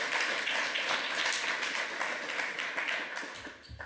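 Audience applauding, many hands clapping at once, fading out near the end.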